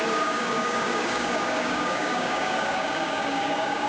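E217 series electric multiple unit running past at close range: steady rumble of wheels on rail with a steady motor whine. A second whine rises slightly in pitch in the second half.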